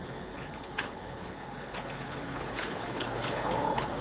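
Scissors cutting through printed fabric on a table: a scattered series of light clicks and snips of the blades.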